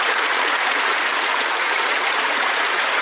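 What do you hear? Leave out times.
Small woodland brook pouring steadily over a low rock ledge into a shallow pool: an even, unbroken splashing of running water.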